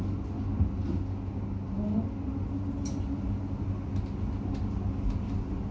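A Croydon tram running along the track, heard from inside the car: a steady low rumble of wheels on rail with a constant hum, and a single sharp click about three seconds in.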